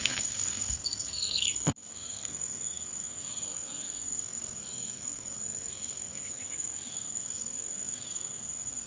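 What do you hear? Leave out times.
Steady high-pitched drone of crickets or cicadas.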